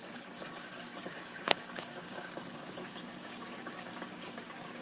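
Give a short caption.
Steady trickle of water from an aquarium filter running into a fish tank, over a faint steady hum.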